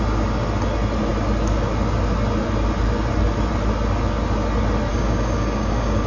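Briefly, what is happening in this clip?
Steady mechanical hum with a few faint short clicks scattered through it.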